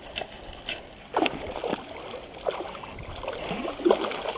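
Hooked largemouth bass thrashing at the surface close to the bank, splashing water in several irregular bursts.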